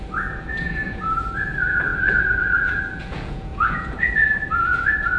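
A person whistling a tune: two phrases, each opening with a quick upward swoop and then stepping down through a few held notes.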